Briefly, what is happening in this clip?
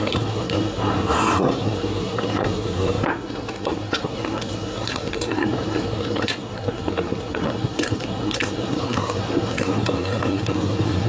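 Close-miked bites and chewing of soft red velvet cake, with many short wet mouth clicks.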